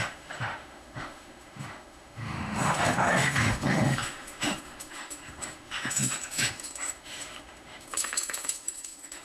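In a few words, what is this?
dog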